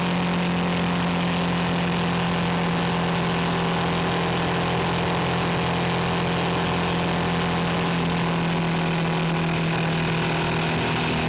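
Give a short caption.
BMW R1200RT's boxer twin engine running at a steady cruise, heard over a constant rush of wind and road noise.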